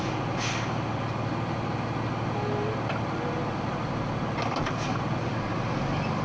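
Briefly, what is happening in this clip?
Box truck engine running steadily at low speed, heard inside the cab as a low hum.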